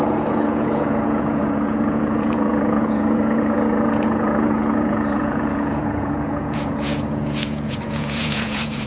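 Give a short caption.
A steady engine hum.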